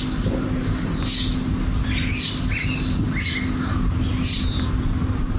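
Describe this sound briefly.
Outdoor birdsong: many short chirps and calls from several birds, repeating throughout.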